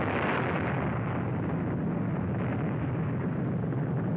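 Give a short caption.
Airdropped atomic bomb going off, heard on an old documentary soundtrack: a long, steady rumble.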